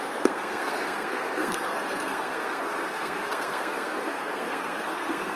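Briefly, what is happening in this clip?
Steady rushing of flowing water.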